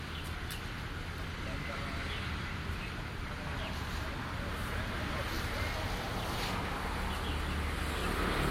Vendors, breakfast, Bird call, Traffic sound, Binaural recordings, Sony PCM D100+ Soundman OKM II